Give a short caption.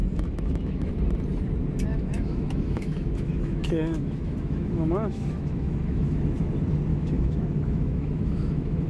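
Jet airliner's cabin noise on the landing rollout.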